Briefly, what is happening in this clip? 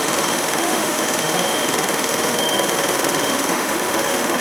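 A machine tool runs steadily as it takes a light surfacing cut across the aluminium cylinder head of a 2005 Harley-Davidson Sportster XL1200, truing the warped head flat.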